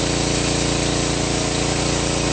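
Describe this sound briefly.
Engine-driven water pump running steadily while it drains a pool through a large hose.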